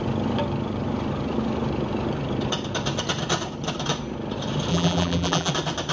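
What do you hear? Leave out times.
Wood lathe running with a large wooden blank spinning, and a hand-held turning tool cutting into the spinning wood with a rough, hissing scrape.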